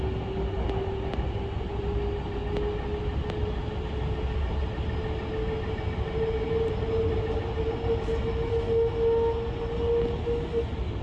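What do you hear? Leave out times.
Hankyu 9000 series electric train running.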